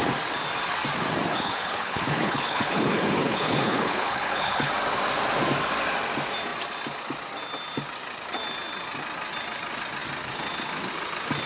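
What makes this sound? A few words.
car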